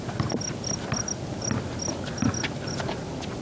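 Crickets chirping in short, high, repeated pulses, with a few sharp thuds of a basketball bouncing on concrete pavement, the clearest about half a second in and near two and a half seconds in.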